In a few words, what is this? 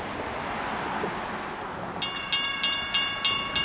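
crossing bell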